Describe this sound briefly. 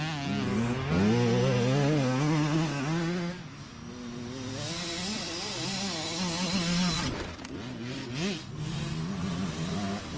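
Dirt bikes racing past on a trail, engines revving up and falling back again and again through the gears. One after another comes and goes.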